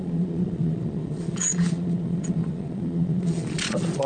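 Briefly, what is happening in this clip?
Steel hand tools clinking and knocking against each other and against a bare differential assembly on a workbench.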